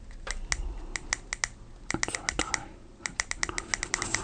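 Small buttons on an Aspire Rhea X vape mod clicking under a thumb. A few separate presses come first, then quicker runs of clicks from about two seconds in. Each click is short and crisp, with a slight ring.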